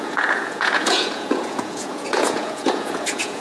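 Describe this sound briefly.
Tennis rally on a hard court.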